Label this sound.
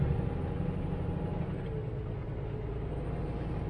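truck engine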